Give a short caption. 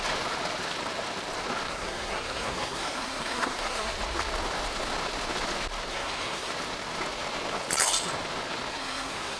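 Steady rain falling, an even hiss.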